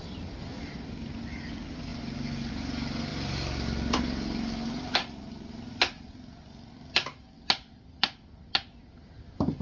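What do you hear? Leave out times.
A wooden mallet strikes the back of a knife to drive it through a large fish on a wooden chopping block.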